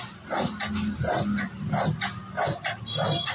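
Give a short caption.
Large steel tailor's shears cutting cotton cloth on a tabletop.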